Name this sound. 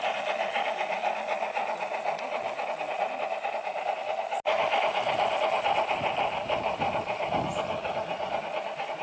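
model locomotive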